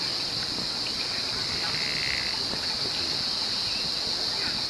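Steady high-pitched insect drone in open grassland, with a few faint short bird chirps over it.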